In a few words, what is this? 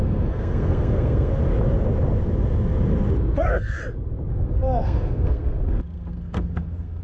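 wind noise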